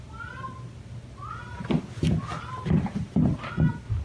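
Rubber-soled suede chukkas stepping and shifting on a hardwood floor, giving light thuds that come more often and louder in the second half. Short, high squeaks recur about once a second.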